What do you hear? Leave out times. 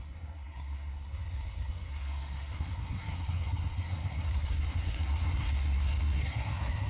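Amtrak GE P42DC diesel locomotive pulling in.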